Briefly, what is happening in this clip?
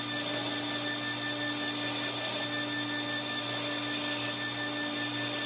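Belt grinder running with a steady motor hum while a copper-and-steel laminated knife blade is ground on its flat platen.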